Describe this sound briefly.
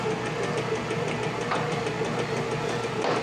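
Oster bread maker's kneading motor running with a steady hum, with a few sharp knocks against the machine.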